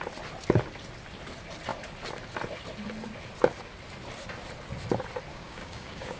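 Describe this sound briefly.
Kitchen knives scraping the kernels off ears of fresh corn, the loose kernels falling into plastic basins as scattered clicks and taps over a steady background hiss.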